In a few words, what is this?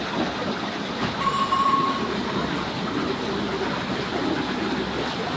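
running water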